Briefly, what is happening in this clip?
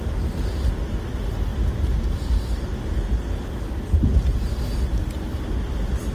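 Steady low rumble of a moving car heard from inside the cabin, with a few louder thumps.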